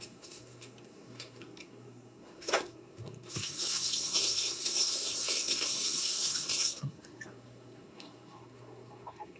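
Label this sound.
water tap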